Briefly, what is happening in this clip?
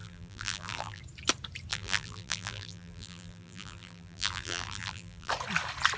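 Hands splashing and sloshing in shallow muddy water, with irregular splashes and trickles of water running off.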